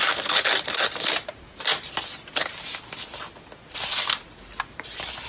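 Paper rustling and crinkling as hands handle a scrap of paper and press it onto a journal page. A quick run of sharp rustles comes in the first two seconds, then one longer rustle about four seconds in.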